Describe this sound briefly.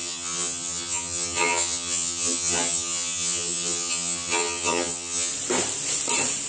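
A slotted metal spoon stirs tomatoes and ground spices frying in a large aluminium pot, scraping and clinking against the pot at irregular intervals over a steady sizzle.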